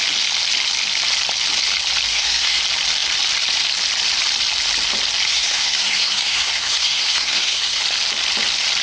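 Hot oil tadka with fried sliced onions and green chillies poured onto a pot of boiled dal, sizzling steadily and evenly as the oil hits the liquid dal.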